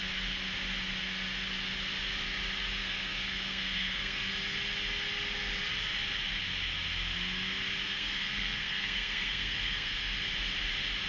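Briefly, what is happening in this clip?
Snowmobile engine running at steady high revs under a loud steady hiss.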